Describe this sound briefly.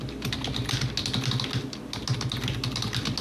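Typing on a computer keyboard.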